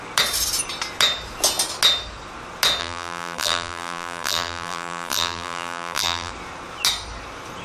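A striker's sledgehammer hits a handled drift, driving it through a hole punched in a red-hot steel swage block on the anvil. There are about ten steady blows, a little under one a second, each with a short metallic ring.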